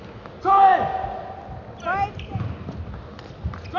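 A table tennis point ends with a loud shout whose pitch falls, just under a second in, then a shorter rising call around two seconds. A few faint ball taps come near the end.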